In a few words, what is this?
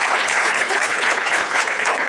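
applause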